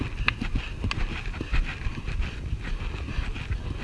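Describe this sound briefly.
A pony's hoofbeats on grass turf as it moves along behind other horses, with a steady low rumble on the helmet-camera microphone and many short sharp clicks.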